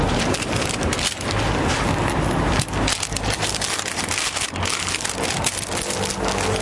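Paper wrapper crinkling and crackling as a folded waffle is slid into a paper sleeve by gloved hands, over steady background noise with a low hum.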